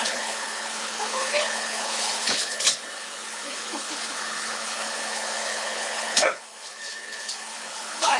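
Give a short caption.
Hair dryer running steadily: a constant blowing hiss with a steady high whine.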